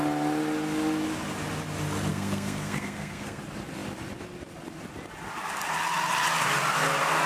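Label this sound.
race cars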